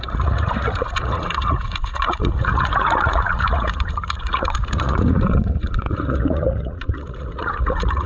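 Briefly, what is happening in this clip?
Muffled underwater water noise heard through a GoPro's waterproof housing while snorkeling: irregular gurgling and sloshing.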